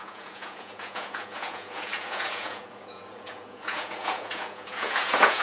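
A cat chewing and licking soft melon chunks from a saucer: irregular wet smacking and crunching, with a louder smack just before the end.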